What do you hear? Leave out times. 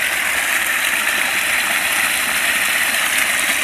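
Small forest brook running over stones: a steady rush and babble of water.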